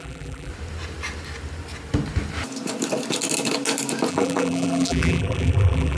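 Light knocks, clicks and scrapes of a thin wooden strip being handled and set into the jaws of a bench vise, starting about one and a half seconds in and coming thickest around the middle.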